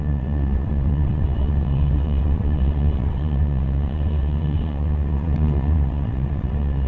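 Train running at speed, heard from inside the carriage: a steady low rumble with a faint steady whine above it.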